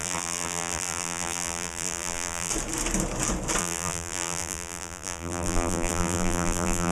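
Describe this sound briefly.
Sewing machine running steadily, stitching the long final burrito-roll seam of a parafoil kite.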